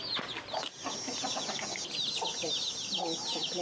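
A brood of chicks peeping rapidly and continuously in short, high, falling chirps, with a mother hen giving a few low clucks in the second half.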